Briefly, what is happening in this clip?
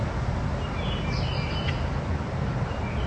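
Park ambience.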